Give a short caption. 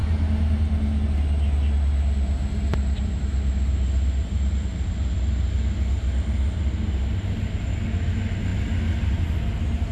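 Pacific Surfliner bilevel passenger cars rolling past as the train departs the station.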